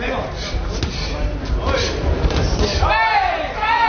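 Several sharp smacks of gloved punches and kicks landing in a kickboxing bout, followed near the end by a man shouting.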